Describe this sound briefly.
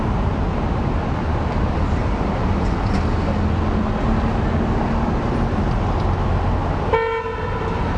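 Steady road traffic noise of cars and buses, with engines running low underneath.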